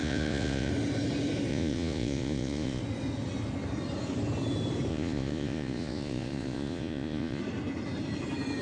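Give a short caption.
A BNSF double-stack intermodal freight passing at speed: steady rumble of steel wheels on rail as the loaded well cars roll by, with brief high wheel squeals.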